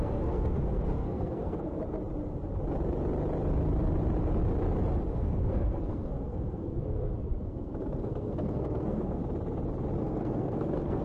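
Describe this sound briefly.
Racing kart engine running hard, heard from a camera mounted on the kart. Its pitch climbs and falls several times as the kart speeds up along the straights and slows for corners.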